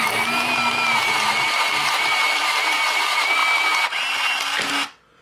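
The battery-powered OfficeWorld Autofeed electric pencil sharpener runs, its motor and blade steadily grinding down a pencil for about five seconds as it automatically pulls the pencil in. The tone shifts about four seconds in, and the motor cuts off suddenly as it auto-stops at the point and ejects the pencil.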